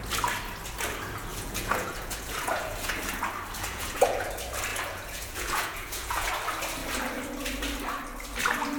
Lathuile, France - Walking in the mine
Walking into the Entrevernes mine, a very muddy place. It was a coalmine, but there's a ferriferous clay, so everything is red and so much dirty !
Entrevernes, France